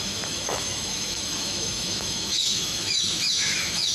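A bird chirping, four short high calls in the second half, over a steady high hiss, with a few faint clicks before them.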